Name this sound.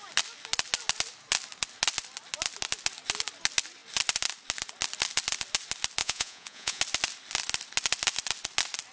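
fountain firework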